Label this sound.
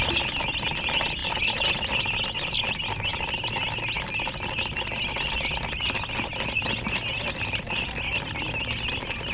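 chick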